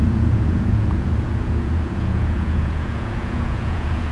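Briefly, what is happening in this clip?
Diesel engine of a ČD Bardotka (class 749/751) locomotive.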